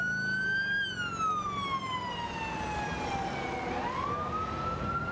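Emergency vehicle siren in a slow wail. It climbs to a peak about a second in, slides down over about three seconds, then climbs again near the end, over the steady rumble of passing vehicles.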